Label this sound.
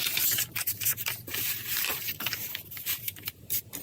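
pencil writing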